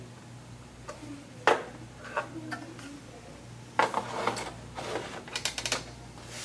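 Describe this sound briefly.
Clicks and knocks of an SSD in its metal drive bracket, a screwdriver and a laptop being handled on a wooden desk.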